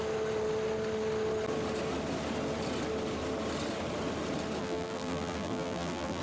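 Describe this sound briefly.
Kaset Phattana CH250S rice combine harvester running steadily while cutting and threshing rice, its engine and threshing machinery giving a loud, even hum.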